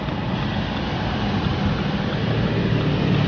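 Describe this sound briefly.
A 2013 Dodge Journey's 2.4-litre four-cylinder engine idling steadily.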